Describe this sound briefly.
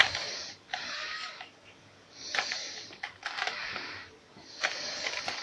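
A 2x2 Rubik's cube being turned quickly by hand.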